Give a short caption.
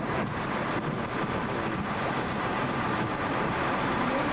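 Vehicles driving across a car ferry's loading ramp: steady engine and traffic noise.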